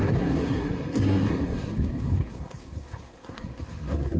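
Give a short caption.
Lion cubs at play: a handful of irregular knocks and scrapes.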